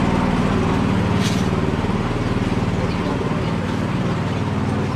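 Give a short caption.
Busy market ambience.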